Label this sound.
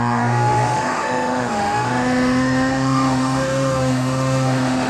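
boat engine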